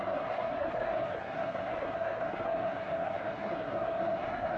Bd Michelet, Marseille, France - Stade Vélodrome - Marseille - Euros 2016
Stade Vélodrome - Marseille
Demi finale Euro 2016 - France/Allemagne
Prise de son et ambiance à l'extérieure du stade.
Provence-Alpes-Côte dAzur, France métropolitaine, France